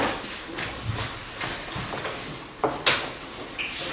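Scattered clicks and knocks over a faint rustle as papers and small objects are handled at tables, about six in all, the loudest about three seconds in.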